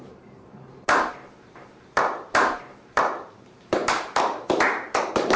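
A small group giving a slow clap: single hand claps about a second apart that speed up into quicker, closer claps over the last two seconds.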